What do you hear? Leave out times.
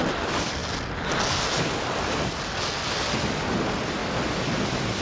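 Wind rushing over a camera mounted on a Phoenix 2000 RC glider in flight: a loud, steady roar of noise.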